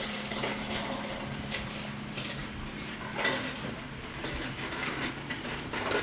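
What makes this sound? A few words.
carving knife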